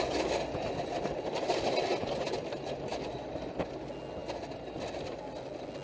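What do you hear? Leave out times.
Military patrol vehicle driving over rough ground, heard from its open gun turret: steady engine and road rumble with continual rattling and clanking of the turret and the mounted gun.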